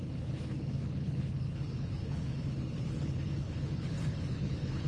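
Approaching diesel train: a low, steady rumble that grows slightly louder.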